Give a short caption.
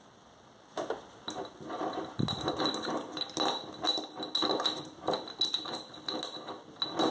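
Fingers rummaging in a small glass jar of pins and bobbins: rapid, irregular clinking of metal against glass.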